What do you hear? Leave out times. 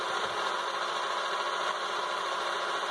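Motor of a small Lidl Parkside lathe whining as it spins a wooden blank.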